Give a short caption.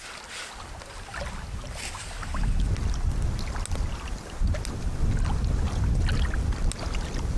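Wood fire crackling in a small folding box stove under a cooking pot.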